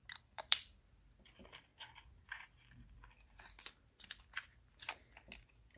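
Lipstick cases and their packaging being handled: faint, irregular clicks and taps with light rustling, the loudest click about three-quarters of a second in.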